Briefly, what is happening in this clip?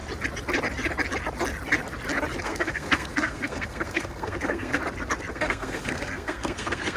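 A large flock of ducks quacking and chattering without pause, many birds calling over one another.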